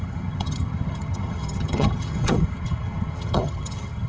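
Driver's door of a 2012 Nissan Juke being opened and someone climbing in: three sharp clacks, about two, two and a half and three and a half seconds in, over a steady low hum.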